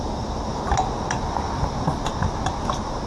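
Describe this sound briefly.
Kick scooter clattering on asphalt during flat-ground tricks: a run of sharp clicks and knocks.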